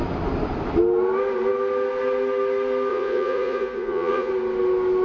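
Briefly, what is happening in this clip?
Steam whistle of a Shay geared steam locomotive blowing three long blasts of a steady multi-note chord.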